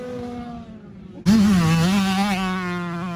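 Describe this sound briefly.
Dirt bike engines running at high revs in several short passes, each holding a wavering pitch.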